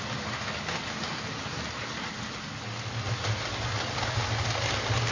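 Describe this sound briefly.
OO gauge model trains running on a layout: a steady electric-motor hum with the rumble of wheels on the track.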